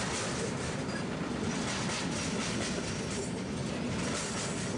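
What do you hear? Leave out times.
Loaded intermodal freight wagons rolling past close by, a steady rumble of wheels on rails with the wheelsets clicking over the rail joints at a regular beat.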